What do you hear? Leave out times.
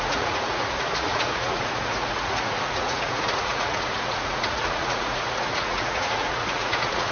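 Steady rain falling: an even hiss of rainfall dotted with many small ticks of individual drops, holding at the same level throughout.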